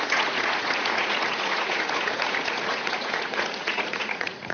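Audience applauding: dense clapping from a crowd that dies away near the end.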